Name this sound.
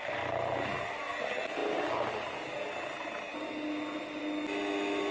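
electric mixer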